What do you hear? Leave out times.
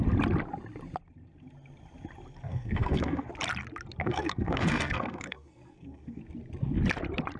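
Scuba diver's regulator breathing heard underwater.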